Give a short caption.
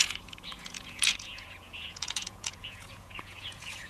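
Close-up hand handling of a giant freshwater mussel as pearls are picked out of its flesh: scattered sharp clicks and ticks.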